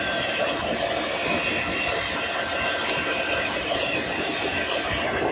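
Charcoal fire burning in a small brick forge: a steady rushing noise with a few sharp crackles.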